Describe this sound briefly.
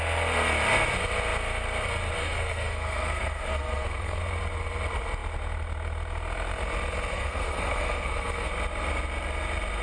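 BMW R1200RT's boxer-twin engine running under way, rising and falling in pitch as the motorcycle speeds up and slows through bends, under a heavy low rumble of wind on the microphone.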